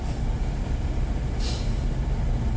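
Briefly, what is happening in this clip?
Steady low rumble of a car's engine and tyres heard from inside the moving car's cabin.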